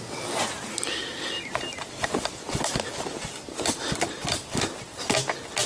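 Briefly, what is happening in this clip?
Blunt axe chopping into a plum tree stump.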